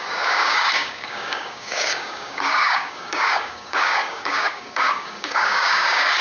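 Yellow plastic spreader scraping across a fiberglass-covered wooden panel wet with resin, in a series of irregular strokes, several ending with a sharp scrape. It is taking off the excess resin after a fill coat for the pinholes.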